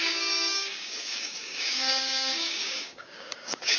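Accordion sounding two held chords of about a second each, the second coming about two seconds in on different notes.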